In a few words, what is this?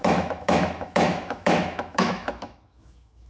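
hammer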